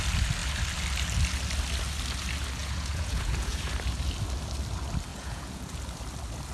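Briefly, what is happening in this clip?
Steady wind rumble on the microphone with a rushing hiss over it, and faint scattered crunches of platform pumps stepping on a gravel path.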